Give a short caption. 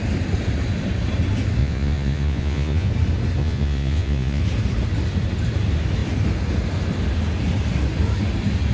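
Freight train cars (tank cars, covered hoppers and gondolas) rolling steadily past, their steel wheels on the rails making a loud, continuous low rumble.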